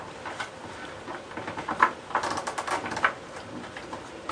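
Light clicks, taps and scraping of hands working the mains cable and plastic casing of a vintage Hoover Junior upright vacuum cleaner, with a quick run of small ticks about two and a half seconds in.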